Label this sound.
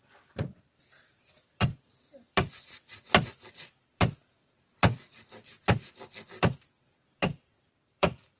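woodworking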